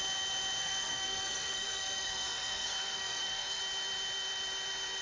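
DeWalt DCD997 cordless brushless hammer drill in plain drill mode on its lowest speed setting, boring a 3/4-inch spade bit into a wooden beam: a steady motor and gearbox whine under load, with no hammering rattle.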